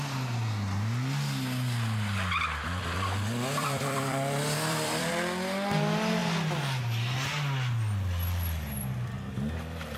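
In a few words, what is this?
rally car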